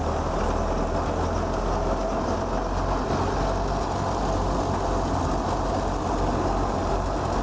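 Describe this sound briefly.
Tractor-driven wheat thresher running steadily under load as wheat is fed in: the tractor engine drives the threshing drum by belt and pulley, making one continuous loud mechanical din with a low hum.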